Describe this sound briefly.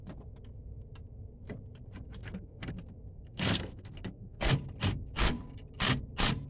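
A power tool worked on a fastener in short trigger blips.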